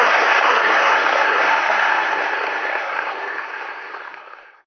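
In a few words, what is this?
audience applause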